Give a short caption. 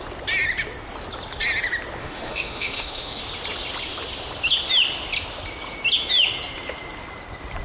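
Several songbirds chirping and singing in short phrases, with quick runs of repeated notes.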